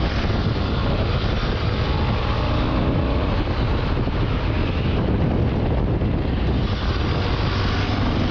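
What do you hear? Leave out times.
Wind rushing over the microphone of a motorcycle at highway speed, mixed with the engine and road noise, steady throughout.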